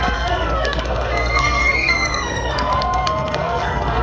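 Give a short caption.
Children's voices shouting and calling across an open field, several overlapping.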